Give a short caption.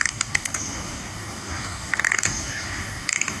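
A baby macaque drinking water from a small plastic bottle.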